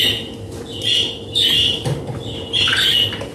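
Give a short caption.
Silicone whisk beating runny cake batter in a glass bowl.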